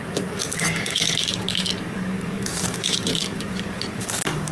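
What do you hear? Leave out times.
Clear plastic snack pouches crinkling as they are handled and pulled open, close to the microphone, with many short, sharp clicks from small plastic snap-lock containers and their lids.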